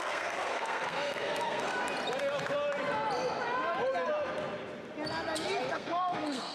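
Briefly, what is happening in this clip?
Basketball bouncing on a hardwood gym floor during play, with players and spectators calling out indistinctly, all echoing in the large hall.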